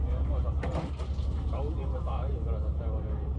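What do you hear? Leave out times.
The Cummins ISL8.9 diesel engine of an Alexander Dennis Enviro500 MMC double-decker bus, heard from inside the moving bus as a steady, heavy low drone.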